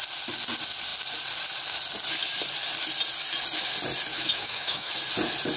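Onions, green chillies and freshly added tomato pieces frying in an aluminium pot: a steady sizzling hiss.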